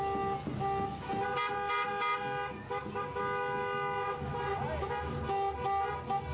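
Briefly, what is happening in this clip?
Car horns honking over and over, several horns at different fixed pitches, in long held blasts and shorter toots, with voices underneath.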